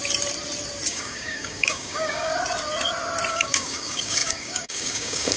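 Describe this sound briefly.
Rustling of dry rice stalks and surrounding grass as rice panicles are picked by hand and gathered into a bundle. It comes in irregular bursts with scattered sharp clicks.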